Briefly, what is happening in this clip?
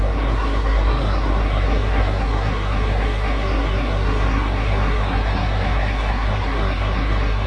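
The 6.8-litre six-cylinder diesel engine of a 2004 McCormick MTX150 tractor idling steadily, a deep even engine note with a faint steady whine above it.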